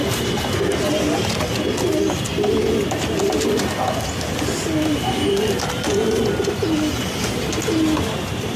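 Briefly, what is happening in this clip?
Domestic pigeons cooing over and over, a low coo in short phrases that rise and fall, one after another.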